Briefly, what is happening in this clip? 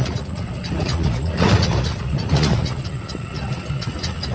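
Tipper truck heard from inside its cab on a rough, rutted dirt road: the diesel engine hums steadily under constant clattering and knocking of the cab and body.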